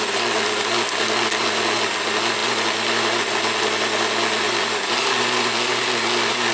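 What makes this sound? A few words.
blender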